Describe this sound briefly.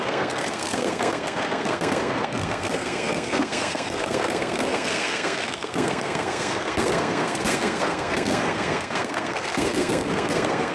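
Many fireworks going off at once: a continuous run of cracks and bangs from rockets and firecrackers.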